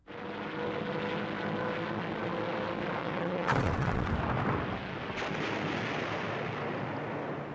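Battle sounds of artillery fire and explosions: a dense continuous noise of gunfire that starts about half a second in, with a sharp blast about three and a half seconds in and a louder surge near the end.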